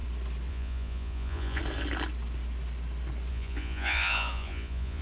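A person sipping pine-needle tea from a mug: two short slurping sips about two and a half seconds apart, the second louder.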